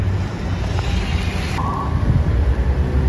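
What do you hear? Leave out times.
An emergency-vehicle siren wailing up and down in the distance, over steady traffic and engine rumble.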